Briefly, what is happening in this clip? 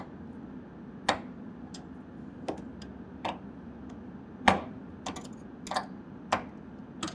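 Steel open-end wrenches clinking against each other and the tonneau cover's spring reel shaft as they are shifted in turn to walk the shaft around and wind up spring tension.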